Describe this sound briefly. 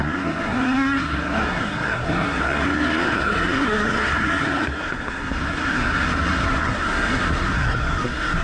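Dirt bike engine revving up and down through the gears, heard close from a helmet camera with wind noise. After a quieter pause, an engine revs hard again.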